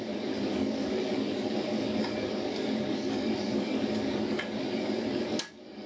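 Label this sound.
hammer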